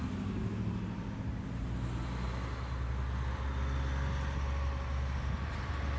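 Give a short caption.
Diesel semi-truck engines running with a deep, steady rumble as a tractor-trailer pulls out and drives past.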